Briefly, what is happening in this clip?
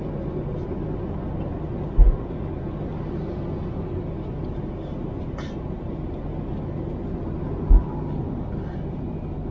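Steady low rumble of car road noise heard from inside the cabin while driving.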